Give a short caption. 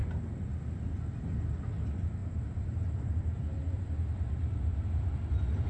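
Slow-moving freight train of loaded flat wagons, heavy-load bogie wagons, rolling on the track with a steady low rumble.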